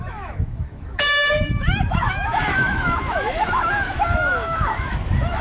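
A loud air horn blast about a second in, held for about half a second: the start signal of a swimming race. Water splashing from the swimmers follows, with many people shouting and cheering over it.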